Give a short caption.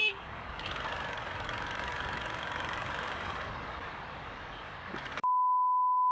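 Motorcycle engine and road noise riding through city traffic.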